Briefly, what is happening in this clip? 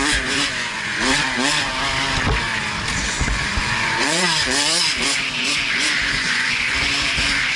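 KTM 65SX's small single-cylinder two-stroke engine revving hard and dropping back over and over as the bike is ridden around a motocross track, its pitch climbing and falling with each run and shift. A steady rush of wind noise on the helmet-mounted microphone runs under it.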